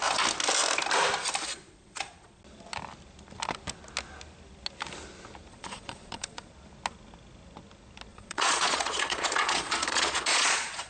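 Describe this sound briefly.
Hard plastic printer parts being handled: the power supply unit's casing is fitted into the printer's plastic base and a cover panel pressed into place.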